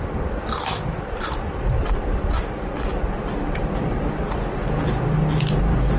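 Crisp crunching of raw cucumber being bitten and chewed close to the microphone, a handful of sharp crunches spread over the seconds.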